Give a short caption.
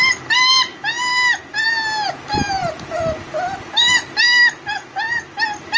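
German Shepherd puppies whimpering and yipping.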